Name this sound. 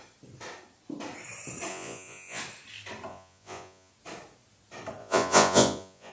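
knocking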